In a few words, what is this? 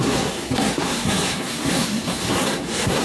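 paper cups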